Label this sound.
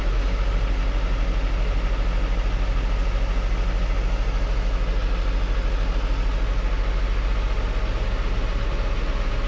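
tractor engine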